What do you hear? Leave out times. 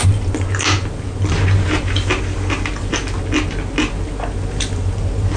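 Close-miked chewing of takeout Chinese food, with soft wet mouth clicks and smacks scattered through, over a faint low steady hum.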